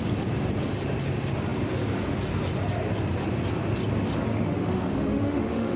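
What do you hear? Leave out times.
Knife scraping the scales off a whole fish on a wooden chopping block: many small, quick scrapes and clicks.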